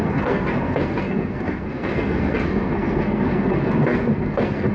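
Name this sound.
train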